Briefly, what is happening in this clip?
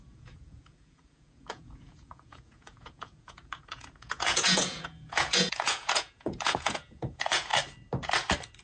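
Sharp clicks and rattles, like hard small parts being handled.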